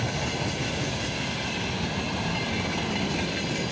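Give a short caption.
Freight train of open gondola wagons rolling past at speed: a steady rumble and clatter of wheels over the rails.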